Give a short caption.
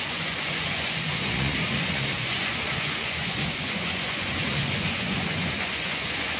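Heavy rain pouring steadily onto a flooded street, with cars and motorbikes splashing through the standing water. Low rumbles swell up now and then.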